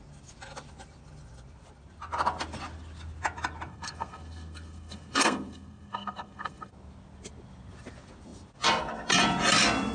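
Metal parts of a gas grill side burner being handled: scattered clicks and knocks, then a louder burst of metal clattering near the end as the burner head is set into its pan.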